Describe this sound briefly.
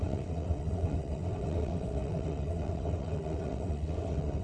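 Front blower motor of a 2007 Honda Odyssey running steadily, a low rumble with a rush of air, while its sticky shaft bushings are worked in after a flush with carburetor cleaner.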